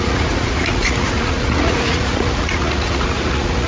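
A few faint, scattered small clicks of steel parts and a punch against a 1911 pistol frame as it is worked on during reassembly, over a low steady hum.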